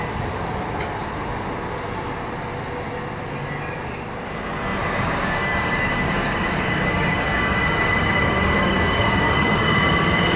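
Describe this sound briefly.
Southeastern Electrostar electric multiple unit coming out of a tunnel and running into the station, louder as it draws alongside.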